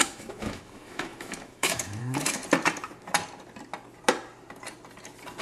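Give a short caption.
Irregular sharp plastic clicks and knocks from a Keurig B70 coffee maker being handled, turned upright and having its top cover worked loose and lifted off.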